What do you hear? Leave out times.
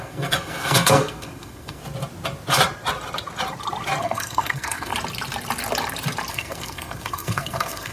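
Thawed tomato water trickling from a tilted stainless steel stockpot into a plastic pitcher, strained past the pot's lid held against the rim.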